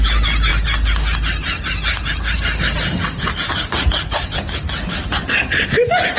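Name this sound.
laughter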